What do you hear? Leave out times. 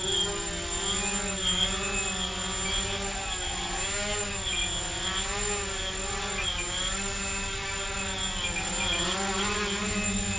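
Micro quadcopter's four small brushless motors spinning carbon-fibre propellers in flight: a steady buzzing whine whose pitch wavers up and down as the throttle changes.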